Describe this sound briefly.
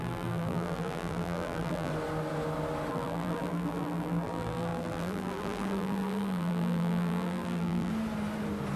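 VW Rabbit race car engine heard on board, running hard. Its pitch climbs slowly and drops several times as the car shifts and slows for corners, over road and wind noise.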